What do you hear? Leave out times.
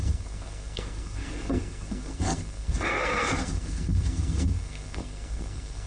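Feather quill pen scratching and tapping on paper in short, scattered strokes, faint.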